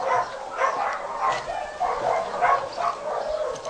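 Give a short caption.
A dog barking and yipping, short calls following one another almost without a break.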